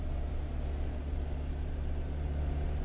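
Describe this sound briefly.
Motorcycle engine running under way, its note rising and holding, over steady wind rush on a helmet-mounted microphone.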